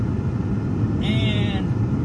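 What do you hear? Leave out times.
Steady low rumble of road and engine noise inside a moving car's cabin, with a few short voice sounds from the driver now and then.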